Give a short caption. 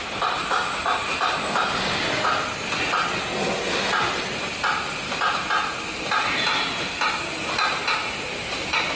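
Car body-shop robot cell.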